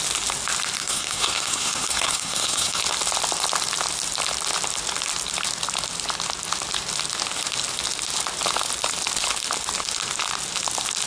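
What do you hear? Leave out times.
Crinkly plastic packaging around a brush being handled, a dense, continuous run of small crackles and rustles.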